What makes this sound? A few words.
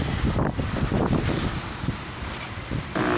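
motor vehicle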